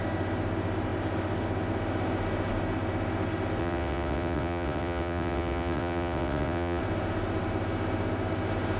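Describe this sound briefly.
NS DE-II diesel-electric railcar 186 running steadily.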